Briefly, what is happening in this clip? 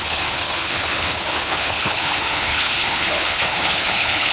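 Artificial rock waterfall pouring into a pond.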